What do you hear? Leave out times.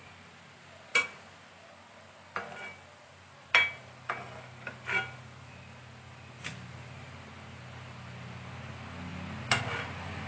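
Steel spoon clinking against a pot of boiling pomegranate juice: about a dozen sharp taps, each with a brief metallic ring.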